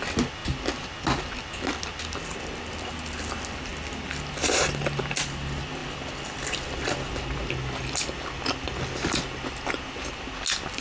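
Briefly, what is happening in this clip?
Close-miked eating of chicken wings: biting into the meat and chewing, faint, with sharp crunches scattered irregularly through it.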